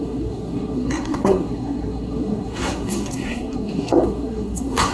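A few light taps and clicks from small objects being handled, about one and a half seconds in, at four seconds and twice near the end, over a steady low hum.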